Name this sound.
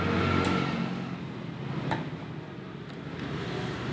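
road traffic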